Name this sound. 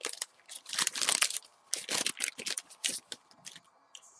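card pack wrapper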